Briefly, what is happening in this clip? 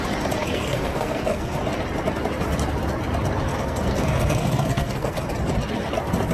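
Longboard wheels rolling over paving tiles: a steady rumble with fast clicking over the tile joints and a few sharper knocks.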